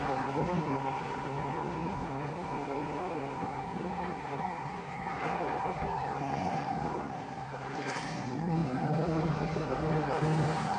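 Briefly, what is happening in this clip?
1969 Ski-Doo Olympique's 320cc single-cylinder two-stroke engine running steadily as the snowmobile travels along the trail, getting louder a couple of times as it is throttled up.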